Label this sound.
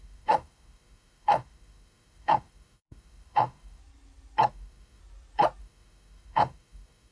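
clock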